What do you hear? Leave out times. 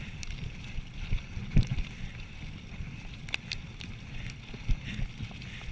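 Mountain bike ridden fast over a rough forest trail, heard from the handlebars: a steady rumble of tyres on the ground with frequent sharp rattles and knocks as the bike jolts over bumps.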